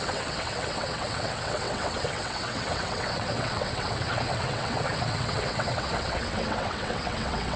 TaoMi Li., 青蛙阿婆的家 Puli Township - Sound of insects
Bird calls, Crowing sounds, The sound of water streams, Sound of insects
Zoom H2n MS+XY
Puli Township, 桃米巷11-3號